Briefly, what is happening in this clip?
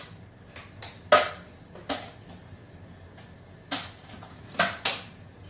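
Household handling knocks from loading a Ninja blender: a spoon tapping on a plate, cooked potato pieces dropping into the plastic pitcher, and the lid clicking on. The knocks come singly.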